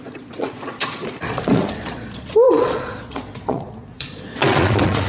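Close-miked eating of a whole cooked lobster: small clicks and cracks of the shell being broken and pulled apart by hand, a short hummed "mm" about halfway through, and a louder crunching burst about four and a half seconds in.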